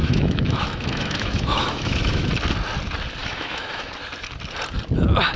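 Mountain bike rolling fast down a rocky dirt trail: tyres crunching over rock and sand, the bike rattling, and wind buffeting the microphone. The noise swells briefly about four and a half seconds in.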